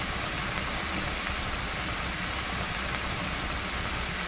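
Steady sizzling hiss from crab masala cooking in a covered aluminium kadai on a low flame, its water cooking down.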